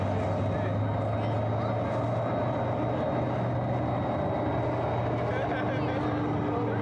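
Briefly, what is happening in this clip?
Dirt-track ambience: a steady wash of race-car engine noise with a low hum and crowd babble.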